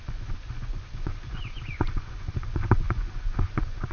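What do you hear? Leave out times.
A bicycle rattling and knocking irregularly as it rides over a rough dirt road, over a steady low rumble of wind and road noise on the microphone.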